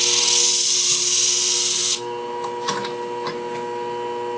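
A hard-steel shear blade, held in a 45-degree clamp, hissing against the spinning abrasive disc of a flat hone sharpening machine. The grinding cuts off suddenly about two seconds in as the blade is lifted away, leaving a steady machine hum and a few light clicks as the clamp is handled.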